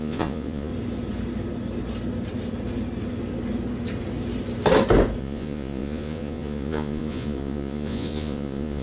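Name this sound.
cooking pot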